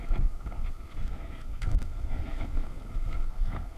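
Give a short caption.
Wind buffeting the microphone while cross-country skiing, a heavy low rumble that rises and falls, with irregular short clicks and scrapes throughout.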